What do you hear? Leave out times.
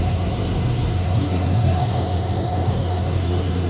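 Steady low electrical mains hum under a broad hiss, even throughout.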